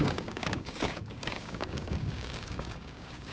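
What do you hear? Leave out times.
Crinkling and rustling of white packing wrap as it is pulled open and handled, in irregular crackles.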